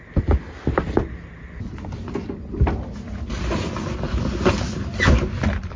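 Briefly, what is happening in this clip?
Rustling, scraping and clicking as a tablet case and a backpack are handled and packed, with a zip.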